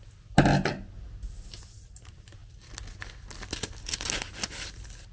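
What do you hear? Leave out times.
A clear plastic packet of nori sheets crinkling and rustling in bursts as it is handled and pulled open.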